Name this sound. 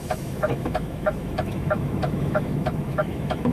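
turn signal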